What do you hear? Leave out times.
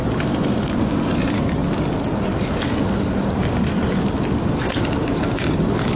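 Outdoor background noise.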